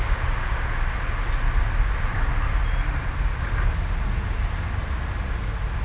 all the mornings of the ... - jul 26 2013 friday 05:34
Maribor, Slovenia, 26 July 2013